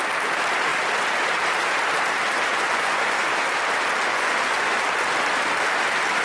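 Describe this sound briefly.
Large concert-hall audience applauding, a dense, even clapping that holds at a steady level without dying down.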